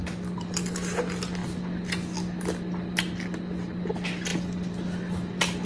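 Close-up eating sounds of boiled crawfish: scattered small wet clicks and smacks as a crawfish is sucked and fingers are licked, over a steady low hum.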